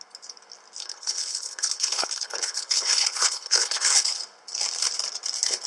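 Clear plastic cellophane bag crinkling as hands open it and work a strip of lace out. The run of crackles begins about a second in, with a short pause a little before the end.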